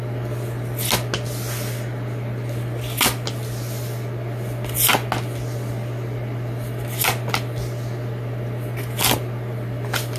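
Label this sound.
tarot cards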